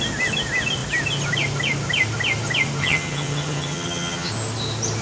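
A songbird singing a run of short arched notes that turns into a string of quick downward-sliding notes, about three a second, stopping a little under three and a half seconds in; a few fainter chirps follow. A steady low hum runs underneath.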